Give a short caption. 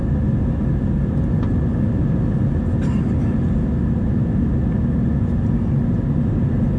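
Cabin noise of an Airbus A320 climbing out, heard from a window seat over the wing: a steady drone from its two CFM56-5 engines at climb thrust and rushing air, with a few steady hums running through it.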